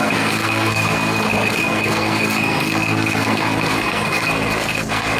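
Hand-cranked coffee grinder being turned steadily, the beans crunching in a dense, even stream of small clicks. A steady high tone runs beneath it.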